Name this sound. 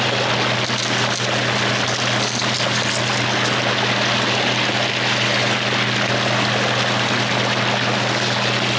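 water outflow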